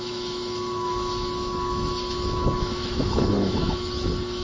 hills north of Lompoc, California, United States - PXP Purisima 71
Oil derrick in operation.